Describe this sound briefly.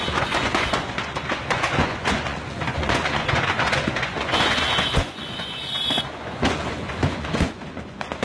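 Firecrackers going off en masse in a burning truckload of fireworks: a dense, continuous crackling with louder bangs scattered through it.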